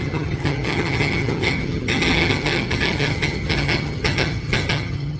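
Diesel locomotives of a slow freight train working hard at high throttle: a steady low engine drone that grows stronger near the end, under frequent clicks and rattles of the cars on the rails. The train is struggling to pull its load up the grade.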